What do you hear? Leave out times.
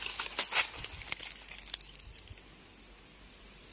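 Footsteps on dry fallen leaves, crunching and crinkling in bursts.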